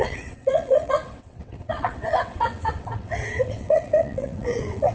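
A person laughing in short, high-pitched bursts, with a steady low rumble underneath.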